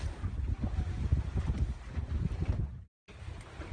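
Wind buffeting the microphone over the wash of sea water along a small sailboat's hull, a gusty low rumble. The sound cuts out for a moment about three seconds in.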